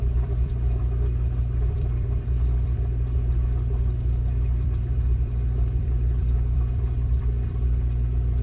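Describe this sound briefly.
Washing machine running with a load of clothes, heard from inside the drum: a steady, loud low rumble with a constant hum.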